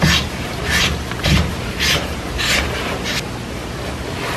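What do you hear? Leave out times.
A motorcycle rear shock absorber being handled and screwed together by hand.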